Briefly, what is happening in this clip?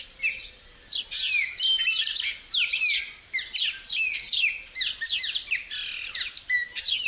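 Several songbirds chirping and calling.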